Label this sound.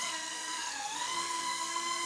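quadcopter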